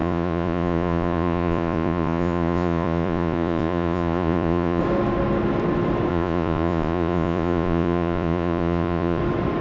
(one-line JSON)
{"title": "Frankfurt (Main) Hauptbahnhof, Gleiszugang - 24. April 2020, Gleis 9", "date": "2020-04-24 15:40:00", "description": "At track 9 again... the lockdown stopped four days ago... I hope it is audible that there are much more people and more also coming closer to the microphone. The station is more busy again. A beggar is asking what I am measuring.", "latitude": "50.11", "longitude": "8.66", "altitude": "115", "timezone": "Europe/Berlin"}